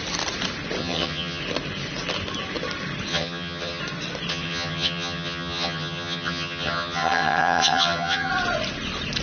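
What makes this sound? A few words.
rooster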